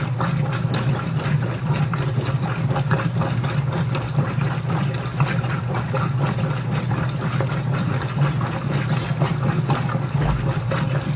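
Whirlpool direct-drive top-load washer agitating during the rinse: water sloshing in the tub over a steady low hum from the motor and drive.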